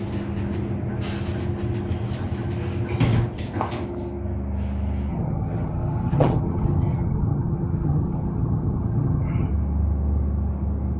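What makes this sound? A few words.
elevator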